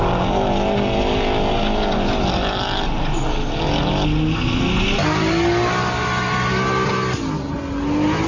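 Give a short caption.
Drift cars in a tandem slide: engines running at high revs, their pitch rising and falling as the throttle is worked, over screeching tyres.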